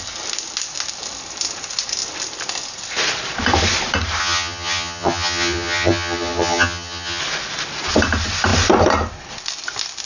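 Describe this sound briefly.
Hot oil sizzling steadily under egg-battered oyster pancakes frying in a pan.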